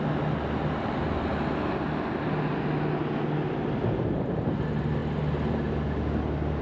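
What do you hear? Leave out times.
Train running, a steady engine drone with a low hum under continuous rolling noise.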